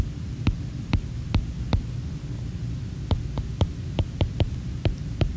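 Stylus tip tapping on a tablet's glass screen while handwriting. It makes about a dozen sharp clicks at uneven intervals, with a pause of about a second near the middle, over a low steady hum.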